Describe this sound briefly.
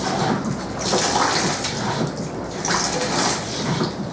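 Water pouring from a pump-fed faucet into a plastic sink basin.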